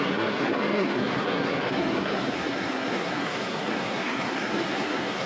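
Steady rush of flowing river water, an even sound without breaks that starts and stops abruptly at edits.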